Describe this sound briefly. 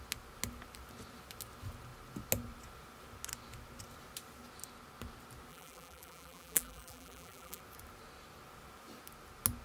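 Small plastic building bricks clicking and tapping as they are handled and pressed together: irregular sharp clicks.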